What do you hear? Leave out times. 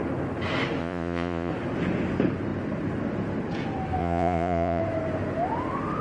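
Steady low mechanical rumble at a working fire scene, with faint voices.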